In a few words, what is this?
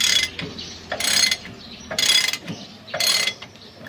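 ratchet wrench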